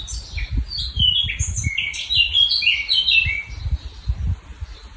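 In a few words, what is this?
bird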